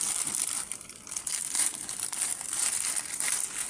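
Thin black plastic courier mailer bag crinkling and rustling unevenly as it is handled and cut open with steel scissors.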